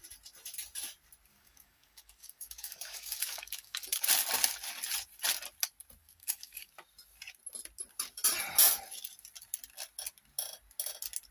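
A clear plastic bag rustling and crinkling as it is handled, in two longer spells, with small clicks and taps in between.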